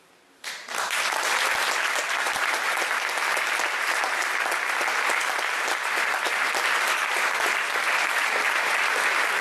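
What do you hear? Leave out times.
Audience applauding.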